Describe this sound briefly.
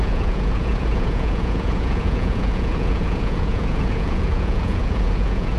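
Steady noise of busy road traffic, trucks, buses and cars around the rider, heard from a moving electric scooter, with a constant low rumble.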